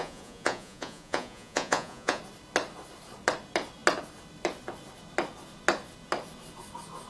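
Marker pen writing on a whiteboard: short strokes, about two a second, as the letters are written, then a longer continuous rub near the end as a wavy underline is drawn.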